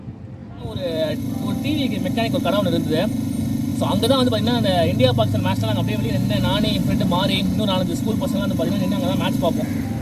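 A man talking over a steady rumble of road traffic, which comes in about half a second in.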